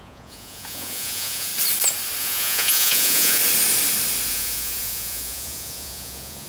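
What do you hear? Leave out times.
Compressed air hissing out of a leaking adapter fitting between an air bottle and the rifle's breech.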